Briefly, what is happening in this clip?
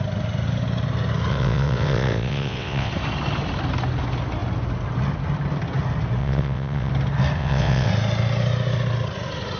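A convoy of Warrior tracked infantry fighting vehicles driving past one after another, their Perkins V8 diesel engines and steel tracks running loud and low. The sound swells as each vehicle goes by and eases briefly between them.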